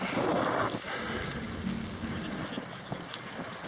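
Outdoor ambience with a short rush of noise about a quarter second in, then a low, even hiss with a few faint clicks.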